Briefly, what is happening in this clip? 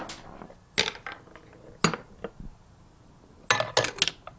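Chain-reaction contraption at work: a run of small clinks, taps and knocks of hard objects such as balls, metal and glass, irregularly spaced and a few in quick clusters.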